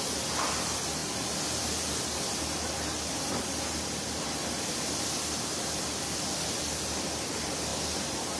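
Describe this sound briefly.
Steady rushing background noise in a durian packing warehouse, with a few light knocks as durians and cardboard boxes are handled.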